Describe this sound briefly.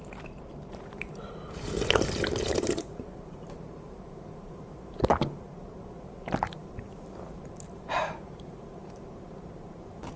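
Close-miked eating sounds of spicy kalguksu noodle soup: chewing mouthfuls.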